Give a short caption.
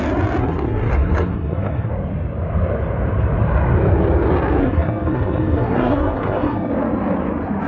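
Loud jet noise from a KAI T-50 jet trainer's single turbofan engine flying past.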